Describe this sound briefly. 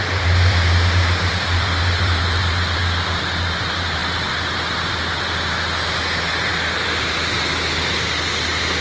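Waterfall pouring into a pool: a steady rush of falling water.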